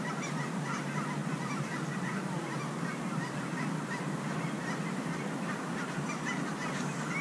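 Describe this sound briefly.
A flock of geese honking continuously, many short calls overlapping, fairly faint and steady.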